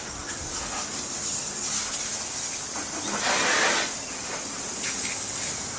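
Young Jamaican owl giving hoarse hissing calls, the loudest about three and a half seconds in, over a steady high hiss.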